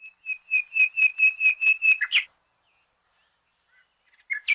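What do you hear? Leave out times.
A small bird chirping.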